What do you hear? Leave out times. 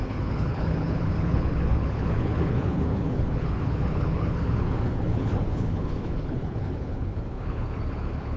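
Mercedes-Benz city bus diesel engine heard from the driver's seat as the bus drives a short way and stops.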